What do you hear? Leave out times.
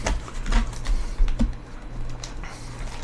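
Foil-wrapped trading-card packs crinkling and rustling as a stack of them is pulled out of a cardboard hobby box, with a steady low hum underneath.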